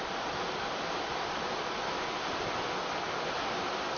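Boeing 777-200's auxiliary power unit, a small gas turbine, running steadily at full speed and supplying the aircraft's power: an even rushing whoosh with a faint high whine, heard inside the cockpit.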